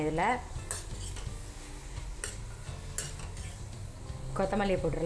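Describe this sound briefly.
Metal spoon stirring grated carrot and cabbage in a stainless-steel kadai over the heat, scraping the pan with a few sharp clinks of spoon on steel, over a light sizzle.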